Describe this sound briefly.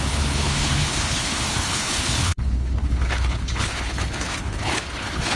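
Heavy rain on a wet street, with car tyres swishing past on the wet road.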